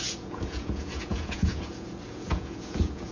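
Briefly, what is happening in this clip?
Hands handling sourdough dough on a floured countertop.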